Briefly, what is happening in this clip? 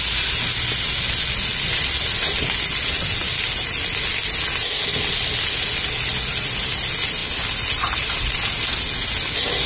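Chicken inasal sizzling on a grill over charcoal: a steady hiss of marinade and fat dripping onto the hot coals, with a few sharp pops and crackles.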